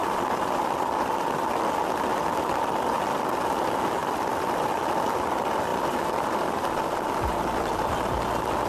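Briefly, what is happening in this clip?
Heavy rain falling steadily: a constant hiss of drops striking leaves and surfaces.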